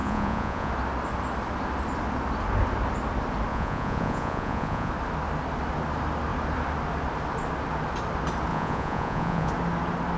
under walnut tree, river Drava areas, Maribor - squirrel, accompanied with distant traffic hum
Maribor, Slovenia, 30 August 2013